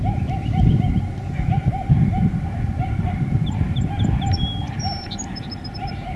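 Birds calling in the background: a repeating series of short arched notes, about two a second, with scattered higher chirps and whistles, over a low wind rumble.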